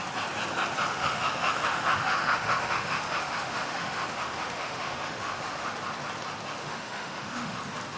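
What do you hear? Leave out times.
Several model trains running together on a multi-track layout: a steady rattle with fine rapid clicking of small wheels over the track.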